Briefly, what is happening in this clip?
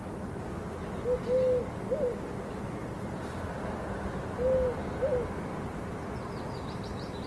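Feral pigeon cooing.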